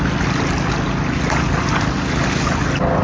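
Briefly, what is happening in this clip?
Steady low motor hum over small ripples lapping at the river's edge.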